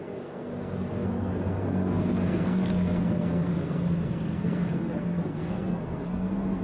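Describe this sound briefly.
A motor vehicle's engine running close by.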